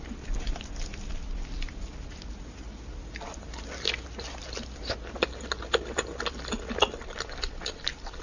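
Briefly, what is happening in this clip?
Close-miked eating: puffed fried flatbread (luchi/puri) being torn and bitten, with chewing and wet mouth sounds. Sharp clicks and snaps come throughout.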